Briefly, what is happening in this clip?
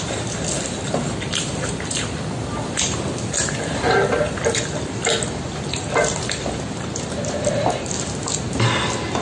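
Fingers mixing rice and curry on a stainless steel plate: irregular soft wet squishes and light clicks of fingertips against the steel, with some chewing.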